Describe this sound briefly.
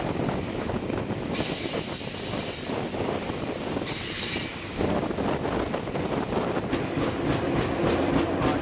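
Passenger train running on curved track, the rumble of its cars steady, with wheel flanges squealing on and off in high, thin tones as the wheels grind through the curve.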